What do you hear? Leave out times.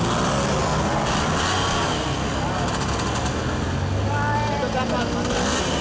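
Several vintage Vespa scooter engines running under load as the scooters climb a steep hill.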